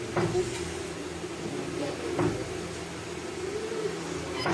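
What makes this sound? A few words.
crockery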